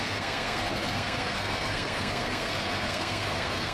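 Water pumps circulating and splashing water in live-shrimp holding tanks: a steady splashing hiss with a low, even electric hum underneath.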